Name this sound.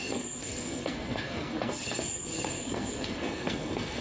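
train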